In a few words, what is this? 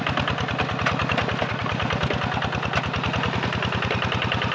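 tractor engine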